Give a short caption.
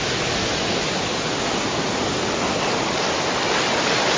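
Big ocean waves breaking on a beach.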